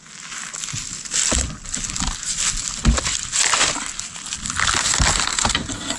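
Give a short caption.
Axe chopping firewood.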